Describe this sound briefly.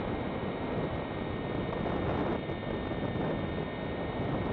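Onboard sound of a foam HobbyKing Fox RC model plane in powered flight. Its electric motor and propeller give a steady, high whine under heavy wind noise on the onboard camera's microphone.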